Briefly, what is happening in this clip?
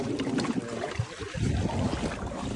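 Wind on the microphone and water sloshing against the side of a small boat, an irregular low rumble with scattered splashy sounds.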